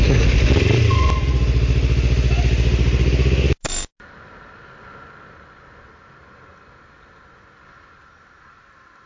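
Motorcycle engine idling with a steady, rhythmic low pulse. It cuts off abruptly about three and a half seconds in, leaving a faint steady hum with a thin whine that fades almost to silence.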